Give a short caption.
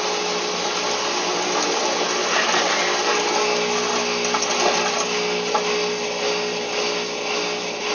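Kenmore Series 500 top-load high-efficiency washing machine running a normal wash cycle: a loud steady whirring with a hum underneath.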